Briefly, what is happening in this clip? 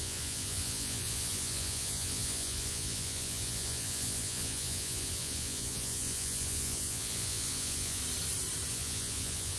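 Air-fed gravity spray gun hissing steadily as it sprays primer onto car panels.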